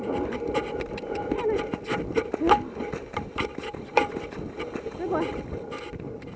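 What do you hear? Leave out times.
A horse cantering across turf, heard from the rider's helmet camera. Wind noise runs throughout, with irregular thuds and clicks from the hoofbeats and tack and a steady hum.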